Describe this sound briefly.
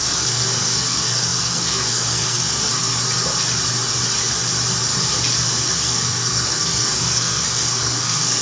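Bathroom sink tap running steadily, the water falling into the basin over a rabbit being washed, with a steady low hum underneath.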